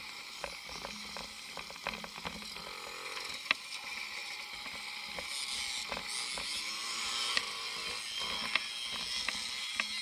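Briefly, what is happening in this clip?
Small two-stroke moped engine running hard at high revs, its pitch rising and falling as the throttle changes.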